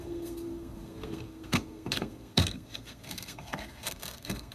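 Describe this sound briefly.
Scattered sharp clicks and taps of small plastic toy horses being handled and set down in a miniature arena with grainy footing.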